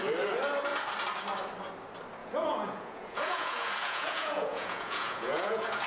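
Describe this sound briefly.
A barbell loaded with plates and hanging chains being squatted from a monolift rack.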